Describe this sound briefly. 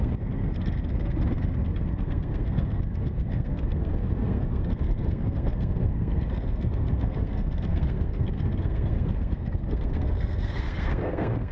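Loud, steady rush of air past a wing-mounted camera on a Nieuport 28 replica biplane making a forced landing after its Rotec R3600 radial engine failed.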